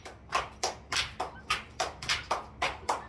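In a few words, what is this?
clapping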